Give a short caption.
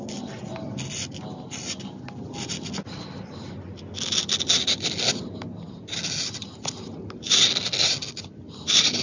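Hands and tools working on a mokulito plywood printing plate.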